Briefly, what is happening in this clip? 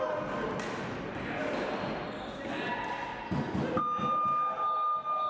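Floorball play echoing in a large sports hall: players' shouts and calls with frequent knocks and clacks of sticks, ball and feet on the wooden floor.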